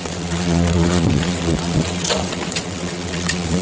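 Scattered rustles, knocks and splashes from a small wooden boat moving among water hyacinth, with water sloshing in its flooded hull. A steady low hum runs underneath and swells briefly about a second in.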